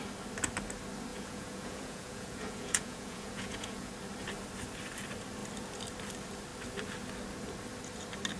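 Scattered small clicks and taps of metal tweezers and a precision screwdriver on the plastic and metal parts of a Sony DSC-W830 compact camera's lens unit, over a faint steady hum. The sharpest click comes about two and a half seconds in, with a few more close together near the end.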